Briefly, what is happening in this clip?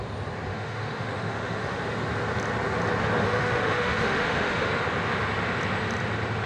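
Diesel engine of a John Deere four-wheel-drive tractor running steadily under load as it pulls an earth scraper through dirt.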